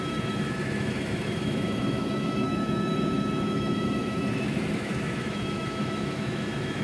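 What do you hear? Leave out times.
Helicopter cabin noise in flight: the steady drone of the engine and rotors with a constant high whine over it.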